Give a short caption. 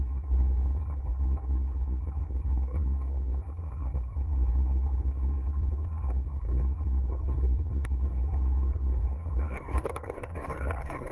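Wind buffeting a GoPro camera's microphone during a fast mountain-bike descent on a dirt trail: a steady low rumble, with scattered clicks and rattles from the bike over bumps.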